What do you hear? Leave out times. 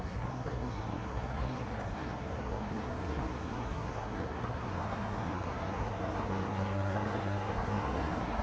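Road traffic on a wide multi-lane road.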